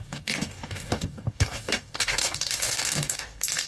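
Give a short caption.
Trading-card booster pack wrapper crinkling and being torn open.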